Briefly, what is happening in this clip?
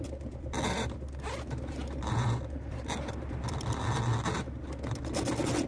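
Electric drum drain-cleaning machine running steadily, its spinning cable being fed into a kitchen drain line through a cleanout to clear a backup. Under the steady motor hum the cable scrapes and clatters irregularly against the pipe.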